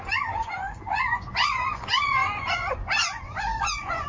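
Very young puppies whining and yelping in short, high, wavering cries, about two a second: hungry pups crying at feeding time.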